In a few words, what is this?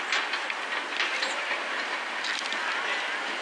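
vehicle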